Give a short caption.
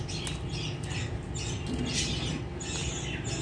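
Close-miked chewing and lip-smacking of a person eating tandoori roti and chicken curry by hand.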